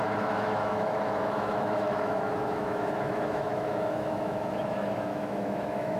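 Several outboard hydroplanes' two-stroke racing engines running flat out, a steady buzzing drone that gradually gets quieter as the boats run down the course.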